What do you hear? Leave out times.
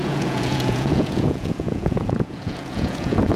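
Fire ladder truck's diesel engine running loud and close as it drives past, with wind buffeting the microphone.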